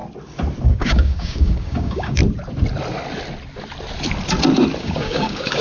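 Irregular knocks and thumps of someone shifting about on a small boat's deck and handling a fishing rod, with low rumbling from wind or handling on the microphone.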